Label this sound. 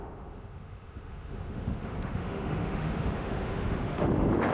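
wind noise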